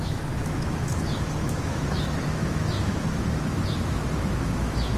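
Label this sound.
street traffic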